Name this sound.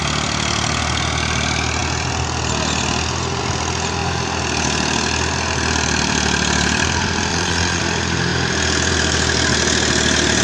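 tractor engine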